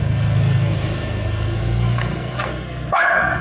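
Golden retriever puppy giving one short bark, rising in pitch, about two and a half seconds in. It is a frustrated protest at being kept from its food bowl. A steady low rumble runs underneath, with two faint clicks just before the bark.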